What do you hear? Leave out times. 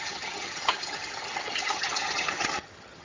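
Water from a village fountain's metal spout pouring and splashing into a stone trough, faint and steady.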